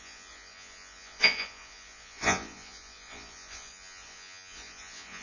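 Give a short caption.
Onions, potatoes, tomato paste and garlic sizzling in hot oil in a stainless-steel pot while being stirred with a wooden spoon.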